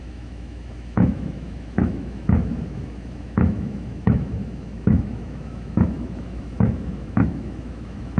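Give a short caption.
Distant aerial fireworks shells bursting.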